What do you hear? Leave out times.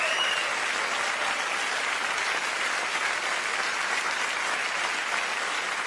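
Studio audience applauding steadily, slowly fading.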